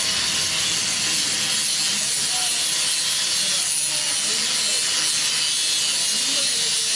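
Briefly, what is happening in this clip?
Handheld electric angle grinder running steadily, its disc grinding against a steel workpiece with a continuous, bright grinding noise.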